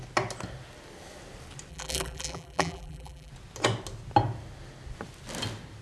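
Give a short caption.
Hand tools and metal pit bike brake parts clinking and knocking as they are handled, in many irregular sharp clicks.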